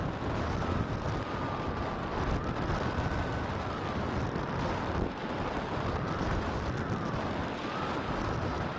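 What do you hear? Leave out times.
Wind rushing over the onboard camera of a radio-controlled model Twin Otter in flight, with the whine of its twin propeller motors rising and falling in pitch.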